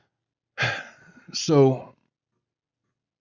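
A man's breath at the microphone, then an audible sigh about half a second in, leading straight into a single spoken word, "So,".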